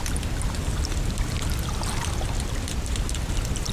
hydrophone recording on Heybeliada island near Istanbul